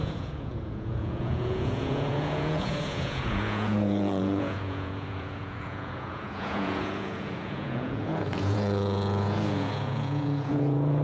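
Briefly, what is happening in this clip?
Modified cars accelerating hard away one after another. Each engine revs up in rising sweeps that break and climb again through the gear changes as the car pulls past.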